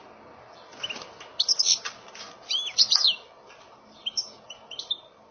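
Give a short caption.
Caged European goldfinch singing: phrases of quick, high twitters and trills, repeated with short pauses.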